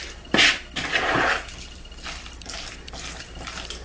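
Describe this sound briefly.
Metal spoon stirring chopped hard-boiled eggs with mayonnaise and mustard in a mixing bowl.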